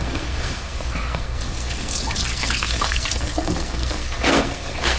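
A thin trickle of liquid: a man urinating into a toilet. It runs over a low steady hum, and a brief louder sound comes about four and a half seconds in.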